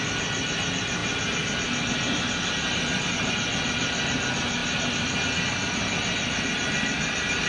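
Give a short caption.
Märklin HO model BR 194 electric locomotive with an ESU sound module running with a loaded coal train.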